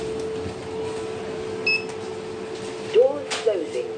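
Otis passenger lift car: a steady hum, a short high beep about two seconds in, then clicks and a brief voice near the end as floor buttons are pressed.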